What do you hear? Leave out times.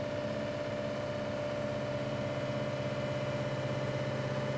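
Caterpillar 277C compact track loader's diesel engine running steadily under load while it pushes a front-mounted grader blade through sand.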